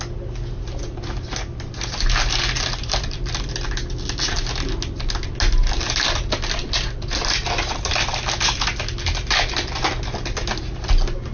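Plastic wrapper of a trading card pack crinkling and tearing as gloved hands rip it open, a dense run of crackles with one sharp snap about halfway through.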